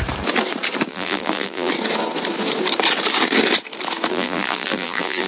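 Cardboard box being opened by hand: a busy run of sharp crackles, taps and scrapes from the flaps and packaging.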